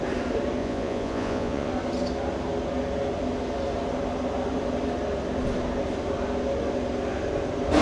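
Steady mechanical hum with several held tones, in a race team's pit garage. About eight seconds in, a much louder engine sound starts suddenly, typical of a race motorcycle revving nearby.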